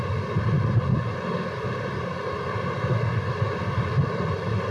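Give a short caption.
Steady rushing noise with a fluctuating low rumble underneath, as loud as the room's background between sentences.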